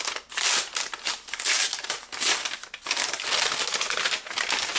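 Bubble wrap crinkling and rustling in irregular bursts as it is pulled off a box being unwrapped.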